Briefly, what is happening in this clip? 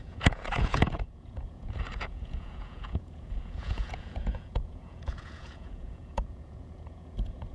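Muffled underwater sound heard through a GoPro's sealed waterproof housing.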